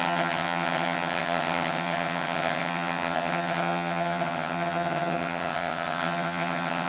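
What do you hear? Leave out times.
Kubota DC70 Plus rice combine harvester running steadily under working load, its diesel engine and machinery giving a continuous drone.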